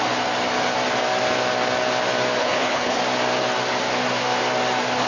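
Steady hiss of background noise with a faint steady hum running under it; two short clicks near the end.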